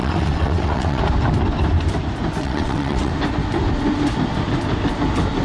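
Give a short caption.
Tracked dumper's Cat C6.6 ACERT diesel engine running under load as the machine crawls through shallow water, with a steady low drone and a rapid clatter of its steel crawler tracks.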